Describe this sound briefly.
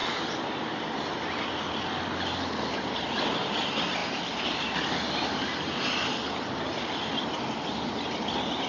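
1/8-scale electric RC buggies racing on a dirt track: a continuous high motor whine and tyre noise.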